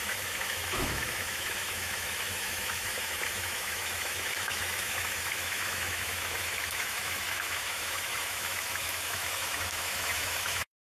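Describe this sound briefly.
Wood fire burning: a steady hiss with scattered small crackles and pops.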